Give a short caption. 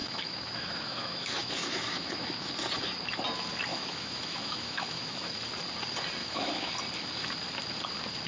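Skewers sizzling on a grill.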